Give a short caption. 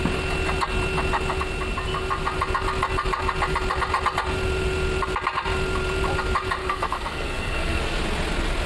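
A motor running steadily.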